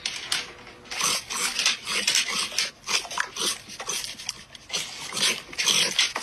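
A dog making a quick run of short, irregular noises, starting about half a second in and going on until near the end.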